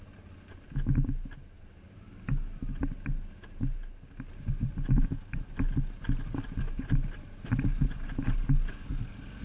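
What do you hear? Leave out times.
Motorcycle engine running steadily at low speed on a rough gravel track, heard from a camera mounted on the bike.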